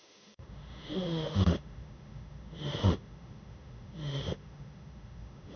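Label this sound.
pug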